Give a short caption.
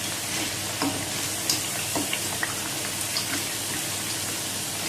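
Battered fritters deep-frying in hot oil in a pan.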